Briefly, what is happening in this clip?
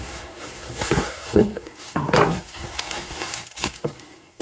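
Bubble wrap and cardboard box flaps rustling and crinkling as a package is unpacked by hand, with scattered light knocks and taps.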